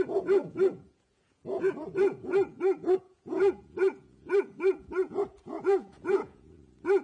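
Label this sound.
dog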